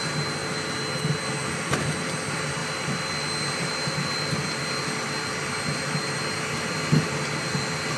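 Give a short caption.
Beechjet 400A's twin turbofan engines whining steadily at taxi power, heard from inside the cockpit.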